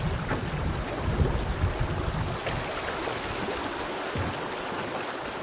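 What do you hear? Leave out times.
River water rushing over rocks as a steady hiss.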